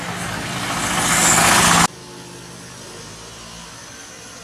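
Motor scooter engine passing close and growing steadily louder, cut off abruptly about two seconds in, followed by a quieter, steady engine hum.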